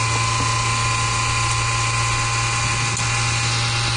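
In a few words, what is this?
computer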